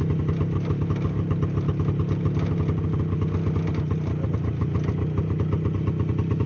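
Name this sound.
engine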